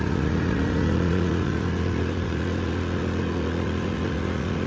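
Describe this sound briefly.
5 hp Coleman outboard motor running under way.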